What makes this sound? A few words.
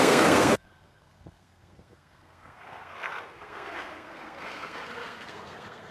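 jet engine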